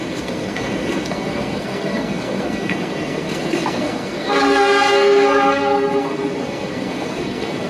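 A train horn blows once, starting about four seconds in: one steady chord held for about two seconds, then fading. Under it runs the steady background noise of a railway platform.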